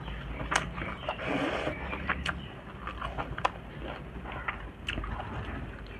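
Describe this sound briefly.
Eating by hand from a steel plate: fingers mixing rice against the metal, with scattered small clicks and taps and chewing.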